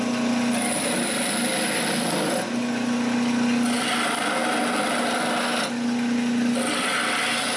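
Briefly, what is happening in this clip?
Wood lathe running while a turning chisel cuts a spinning wooden spindle.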